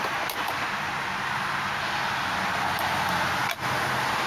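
Plastic glove box latch and lid of a 1999 Volvo S70 being worked by hand: a few sharp clicks, three in the first second and two more later, the last and loudest near the end. A steady low hum runs underneath.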